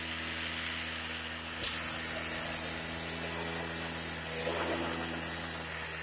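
Yamaha Razz scooter's 49cc two-stroke engine idling steadily, running again after a carburetor repair. About one and a half seconds in, a loud hiss cuts in for about a second and stops suddenly.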